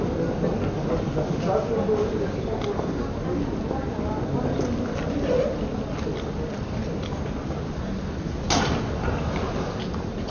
airport Luxembourg (LUX) - early morning hall ambience
murmur of voices, steps and a security announcement, airport Luxembourg, early morning hall ambience
(Sony PCM D50)
Luxembourg Airport (LUX), Niederanven, Luxembourg